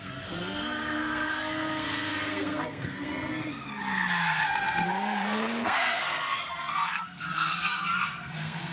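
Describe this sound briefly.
Drift cars' engines revving up and down hard as they slide sideways through the corners, the engine notes climbing and dropping over and over, with tyres skidding and squealing in several loud swells.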